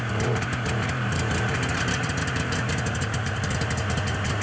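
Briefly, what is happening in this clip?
1994 Polaris Indy XLT 600 snowmobile's three-cylinder two-stroke engine running steadily, puffing thick exhaust smoke.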